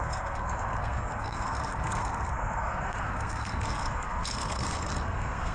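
Scattered sharp clicks and rattles of metal fishing pliers and a popper lure's treble hooks as the hook is worked out of a small snook's mouth, over steady background noise.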